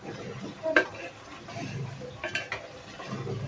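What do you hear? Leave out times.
A spoon stirring a thick tomato-based chicken and potato curry in a metal pot, with about four sharp clinks of the spoon against the pot over a soft stirring sound.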